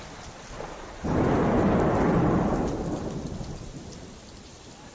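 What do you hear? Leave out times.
Heavy rain falling steadily.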